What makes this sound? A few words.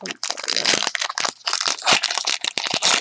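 foil wrapper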